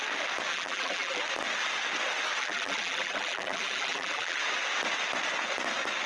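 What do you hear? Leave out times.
Aerial fireworks display: a dense, continuous crackle of bursting shells, punctuated by many sharp pops and bangs.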